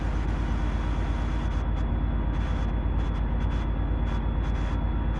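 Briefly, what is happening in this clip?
Six-cylinder Detroit Diesel Series 60 12.7-litre engine of a Freightliner Columbia truck running steadily, heard from inside the cab while its injectors are being tested with a diagnostic laptop.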